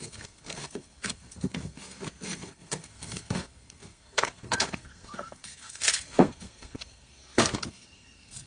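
Handling noises as a log blank is marked and mounted on a wood lathe: scattered clicks and rustles from a plastic centring template and pencil on the log's end, then a few louder knocks of wood against the lathe, the loudest about six and seven and a half seconds in. The lathe is not running.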